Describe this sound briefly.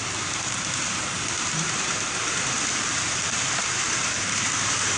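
N-scale model train running on its track.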